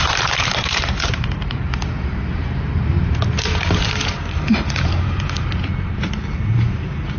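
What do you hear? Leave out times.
Paper sandwich wrapper rustling and crinkling as it is folded around a toast sandwich by hand.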